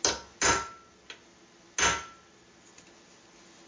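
A hammer striking a steel punch set on the head of a cut nail clamped in a bench vise: three sharp metallic blows, two quick ones then a third over a second later, the later blows ringing briefly. The punch is drawing the nail's head out into an 18th-century-style pyramid, working one side at a time.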